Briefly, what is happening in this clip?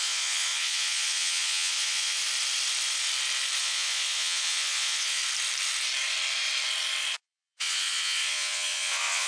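Norwood LumberPro HD36 portable band sawmill running, its engine-driven band blade sawing lengthwise through a log.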